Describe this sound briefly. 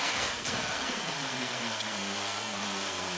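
Engine-driven bandsaw mill running at full throttle, its blade cutting through a log with a loud, steady noise.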